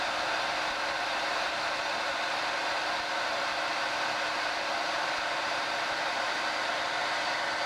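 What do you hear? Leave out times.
Handheld hot-air tool blowing steadily, heating small capacitors on a circuit board.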